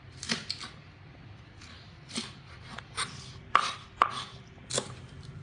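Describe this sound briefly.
Kitchen knife chopping spring onion on a plastic cutting board: about nine separate sharp taps at an uneven pace.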